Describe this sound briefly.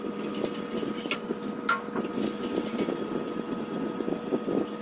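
30-micron diamond film on a guided sharpener's bar rubbing back and forth along the edge of a ceramic knife, a steady scratching.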